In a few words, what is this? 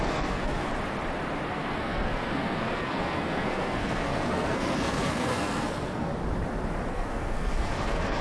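ocean waves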